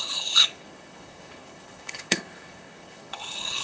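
Axe puck rubbed in small circles on the steel bit of a Council Tool boys axe: a high-pitched scrape with a pulsing rhythm that stops about half a second in. One sharp click comes a little after two seconds, and the steadier scrape starts again near the end.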